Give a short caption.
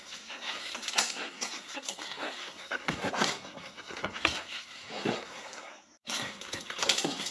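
German shepherd tearing and rummaging in a cardboard box: irregular scraping, crinkling and ripping of cardboard, with the dog panting.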